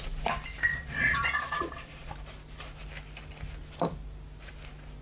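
Light clinks and taps of a brush and hand tool against metal while soapy water is brushed onto the crankshaft seals of a Buran snowmobile's two-stroke engine during a pressure test. Two sharp clicks stand out, about half a second in and about four seconds in, with a few small ringing clinks between them.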